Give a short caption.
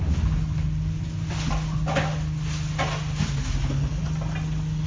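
Enviro 200 single-deck bus running with a steady low engine note as it stands at a stop.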